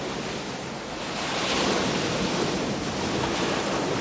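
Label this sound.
ocean waves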